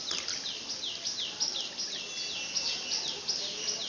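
A steady run of high, downward-sliding chirps, about three a second, from a bird or insect, over the faint splash of water being poured into a plastic tub. A single click comes just after the start.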